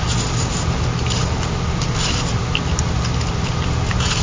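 Husky puppy gnawing and chewing on a whole green apple: a few short, crisp bites and scrapes at irregular intervals over a steady low hum.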